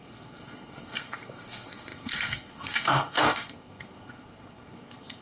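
Clicks and knocks in a small room after the tape playback has stopped: a click right at the start, a few light ticks, then two loud knocks a third of a second apart about two and a half seconds in, with a faint steady high whine underneath.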